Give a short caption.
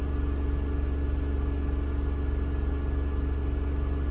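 Miele W1 front-loading washing machine spinning steadily at high speed, a loud even hum and whine from the drum and motor with no pauses.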